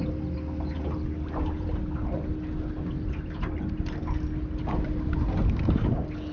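Electric trolling motor running with a steady hum as the boat turns, over a low rumble of wind and water; the hum fades briefly about five and a half seconds in.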